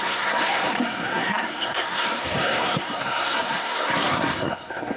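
Radio-controlled model cars racing on an off-road track: a steady mix of motor and tyre noise with a few sharp knocks. The sound drops quieter about four and a half seconds in.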